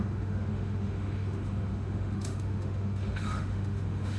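Steady low electrical-sounding hum in a kitchen, with a few light clicks of crockery as a plate is picked up about halfway through and near the end.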